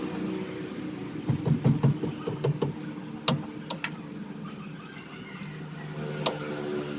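Wrench working the axle-retaining nuts behind the rear brake backing plate of a Multicab: a quick run of metal clicks and taps about one and a half seconds in, then a few single sharp clinks. A low steady hum sits underneath, strongest near the end.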